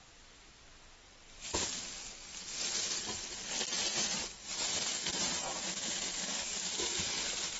Sound effects > Human sounds and actions
Walking on Grass 2
recorded on a Zoom H2n
Walking, feet, grass